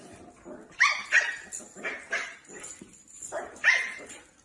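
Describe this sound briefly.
Small puppy giving short, high-pitched yaps in several quick bouts.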